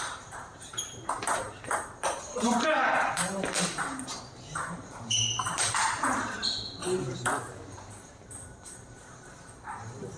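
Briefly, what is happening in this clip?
Table tennis rallies: the plastic ball clicks back and forth off the paddles and the table in quick runs of strokes, with short pauses between points. Voices are heard in the hall between strokes.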